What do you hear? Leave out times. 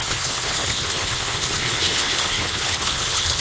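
N-gauge model train, a 651 series coupled with an E353, running on its track with a steady high hiss of wheels and motor. It fades gradually as the train runs on.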